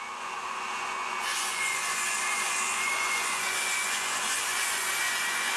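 Flex 24V brushless 6.5-inch inline circular saw, fitted with a 24-tooth framing blade, cutting through a 2x12 pine board. The motor spins up, and about a second and a half in the blade bites into the wood; from then on it cuts steadily, with a constant whine under the rasp of the blade.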